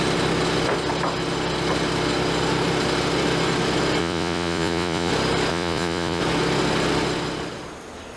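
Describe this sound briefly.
Sawmill saw cutting through a log on the carriage.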